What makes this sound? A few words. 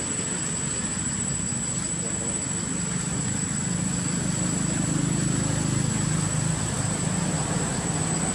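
vehicle engine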